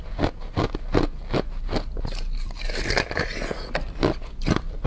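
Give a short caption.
Thin sheets of clear ice crunching as they are bitten, chewed and snapped apart by hand.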